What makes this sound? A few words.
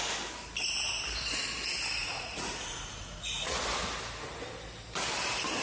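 badminton racket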